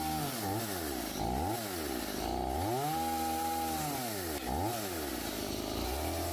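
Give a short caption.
Chainsaw cutting wood, its engine revving up and falling back over and over.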